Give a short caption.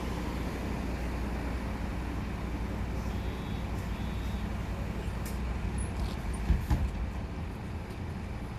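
MAN Lion's City city bus engine idling steadily at a stop.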